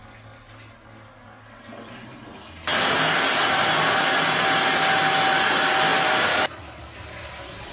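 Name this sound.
vacuum cleaner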